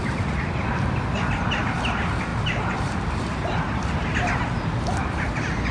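Birds chirping: many short, quick calls scattered over a steady low rumble.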